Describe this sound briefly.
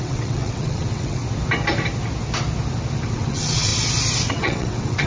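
Tire shop work noise: a steady low machine hum with scattered metal clicks and knocks as a tire is worked onto a wheel on a tire changer and the wheel is handled at a wheel balancer.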